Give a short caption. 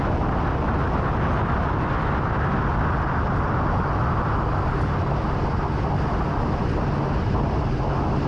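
Chevy Duramax diesel pickup driving steadily on a dirt road while hauling a water truck. Its tyres and engine make an even, continuous rumble.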